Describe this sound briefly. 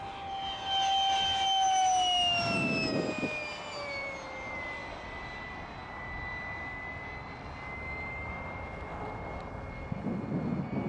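Electric ducted fan of a Yellow Aircraft Stingray RC jet whining in a fast pass.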